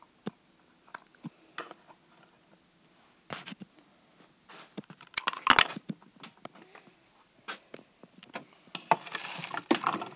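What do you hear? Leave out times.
Handling noises of a plastic ice cube tray and freezer: scattered clicks, knocks, clatter and rustling as the tray is moved and slid onto a freezer shelf.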